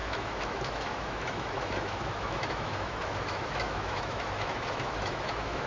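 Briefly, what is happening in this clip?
Steady rain: an even, unbroken hiss with individual drops ticking through it.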